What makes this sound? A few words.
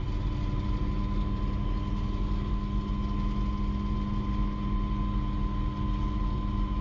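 helicopter turbine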